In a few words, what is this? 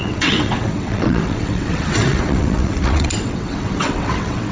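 gua sha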